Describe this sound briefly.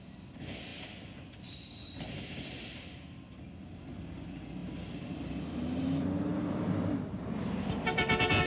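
An automated side-loader garbage truck approaches and passes, its engine and drivetrain growing louder with a whine that rises and falls.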